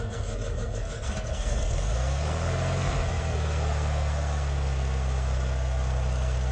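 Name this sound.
car engine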